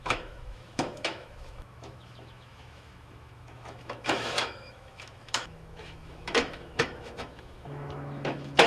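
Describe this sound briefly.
Cordless drill/driver running screws into the sheet-metal panels of a Trane central air conditioner's outdoor condenser in several short bursts, one ending in a brief motor whine. Between them, metal panels clank and click as they are fitted back on.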